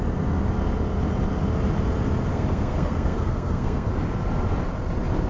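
Motorcycle riding at a steady pace, the engine running steadily under heavy wind rush on the microphone. Its exhaust is without its dB killer baffle, which came off earlier in the ride.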